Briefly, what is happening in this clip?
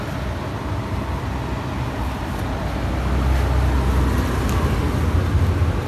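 Steady low background rumble with a few faint clicks and no speech.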